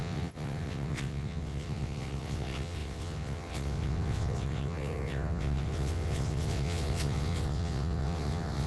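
Mercedes-Benz car driving along a street, its engine and tyre noise heard from inside the cabin as a steady low hum, with scattered small clicks and rattles. The sound cuts out very briefly about half a second in.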